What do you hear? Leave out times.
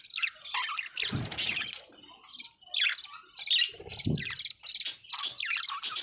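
A flock of budgies chattering, a dense, continuous stream of short, fast chirps and warbles.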